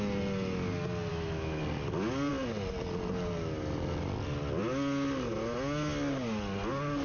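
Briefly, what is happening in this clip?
Honda TRX250R's two-stroke single-cylinder engine riding along, revving up and dropping back repeatedly as it is throttled and shifted.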